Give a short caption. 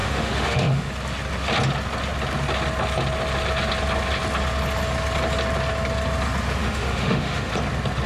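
Heavy diesel earthmoving machinery running steadily, with scattered clanks and knocks.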